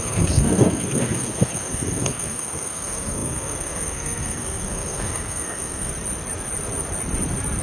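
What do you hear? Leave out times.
Steady, high-pitched chorus of insects, an unbroken shrill trill.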